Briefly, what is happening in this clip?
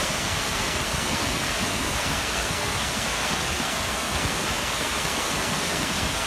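Waterfall plunging into its pool: a steady, unbroken rush of falling water.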